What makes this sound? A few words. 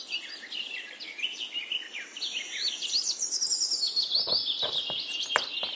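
birds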